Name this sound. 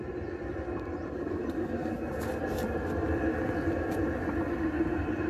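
diesel heater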